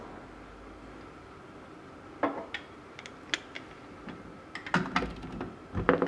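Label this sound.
espresso machine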